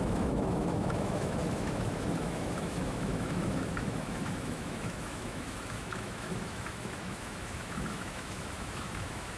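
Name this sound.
rain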